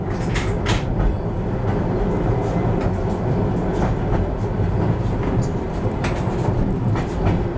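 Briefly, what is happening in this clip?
Passenger train pulling into a station, heard from inside a carriage: a steady rumble of wheels on rail with occasional sharp clacks over rail joints.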